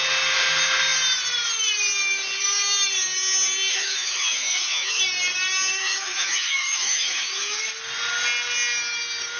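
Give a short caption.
Handheld rotary tool with a small cutting wheel cutting through thin sheet metal. It gives a steady high whine with a gritty hiss, its pitch sagging each time the wheel bites into the metal and recovering as it eases off.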